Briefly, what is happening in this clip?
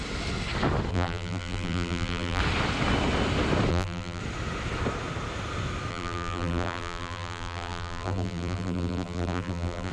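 Motorcycle running on the move, with wind buffeting the microphone and the engine's pitch shifting now and then.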